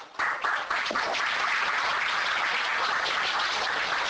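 Audience applauding: a few first claps, then dense, steady applause from about half a second in.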